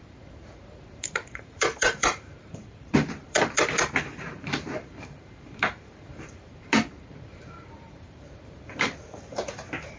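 A series of sharp clicks and taps in irregular clusters: a quick run of loud ones about one and a half seconds in, another run around three and a half seconds in, two single clicks in the middle and a scattered group of fainter ones near the end.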